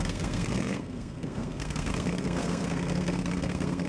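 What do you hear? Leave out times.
Historic racing car's engine idling steadily close by through its side-exit exhaust.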